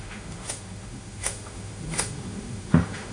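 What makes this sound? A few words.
scissors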